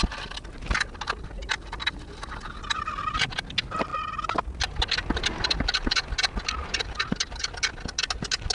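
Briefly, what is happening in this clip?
Small screws being turned by hand through white metal bench-leg brackets into a wooden board: a long run of quick, irregular clicks and light scrapes.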